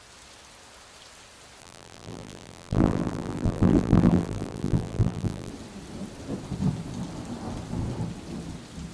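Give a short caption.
Thunderstorm.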